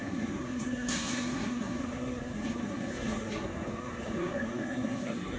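Steady machine hum with several constant tones, from the screen-print drying oven's fans and conveyor drive running. There is a brief hiss about a second in.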